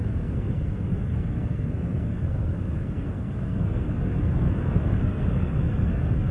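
Space Shuttle Endeavour's rocket boosters and three main engines heard from afar as a steady low rumble during ascent, the main engines throttled back to two-thirds for the passage through maximum aerodynamic pressure. The rumble grows a little louder about three and a half seconds in.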